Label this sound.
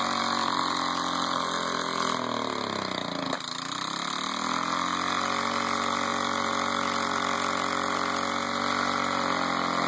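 mower engine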